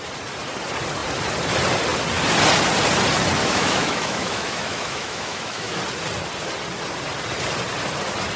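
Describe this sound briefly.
Ocean waves breaking against a seawall and washing over it.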